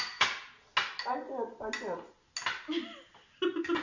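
A metal spoon clinking against a drinking glass as a mixed drink is stirred: several separate, irregular clinks.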